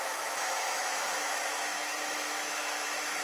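Hand-held hair dryer running steadily through a round-brush blow-dry: an even rush of air with a steady low hum beneath it.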